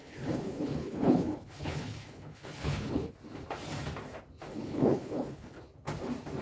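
Soapy sponge scrubbing a white plastic chair, in repeated rubbing strokes that swell and fade every second or two.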